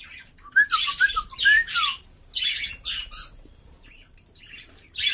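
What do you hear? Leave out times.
Budgerigars and cockatiels in an aviary chirping and chattering in short, quick bursts.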